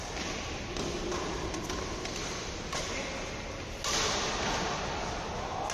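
Badminton rackets striking a shuttlecock in a rally: sharp cracks every second or so, the loudest about two-thirds of the way through and another near the end, over steady background noise.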